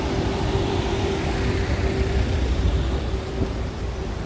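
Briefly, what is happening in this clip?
City bus approaching along the street and passing close by.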